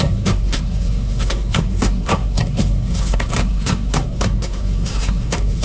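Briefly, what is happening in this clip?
A deck of tarot cards being shuffled by hand.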